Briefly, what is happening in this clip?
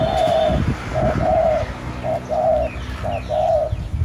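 Dove cooing.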